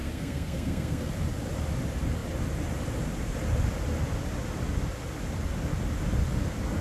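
Steady rushing noise of a tall twin-stream waterfall plunging into a pool, heard close by with no breaks.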